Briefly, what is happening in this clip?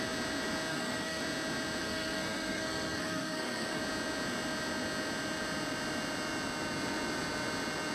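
Electric motor and propeller of an RC model plane whining steadily in flight, heard from the onboard camera over a rush of air.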